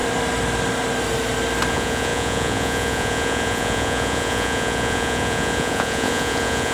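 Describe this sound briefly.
LS compact tractor's diesel engine running steadily while its backhoe digs a trench in rocky soil.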